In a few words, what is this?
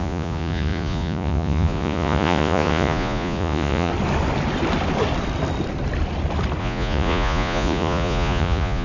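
surf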